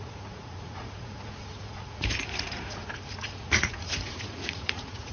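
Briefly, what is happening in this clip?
Small metal split rings and snap clasps clinking and jingling as they are handled on a table, in a few scattered bursts.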